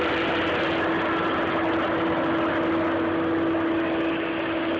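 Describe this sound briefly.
Claas Jaguar 870 self-propelled forage harvester chopping maize: the engine and chopping drum give a loud, steady drone with a constant whine held throughout.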